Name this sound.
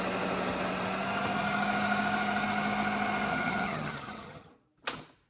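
blender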